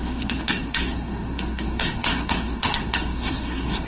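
Chalk writing on a blackboard: a dozen or so faint, irregular taps and short scratches as the chalk strikes and drags across the board.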